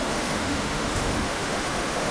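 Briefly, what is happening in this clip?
Steady rain: an even hiss of falling rain, with a few louder drops standing out now and then.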